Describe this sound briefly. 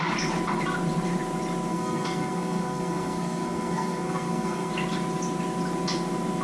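Kitchen work sounds over a steady electrical hum.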